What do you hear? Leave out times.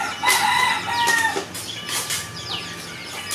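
Chickens in the background: repeated short, falling peeps and clucks.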